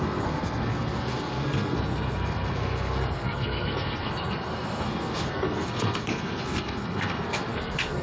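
Honda CL70's small single-cylinder four-stroke engine idling steadily, with a handful of sharp clicks and knocks from about five and a half to eight seconds in.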